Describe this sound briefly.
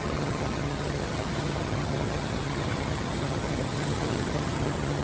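Sea surf breaking against boulders and washing over a pebble beach, a steady rushing wash.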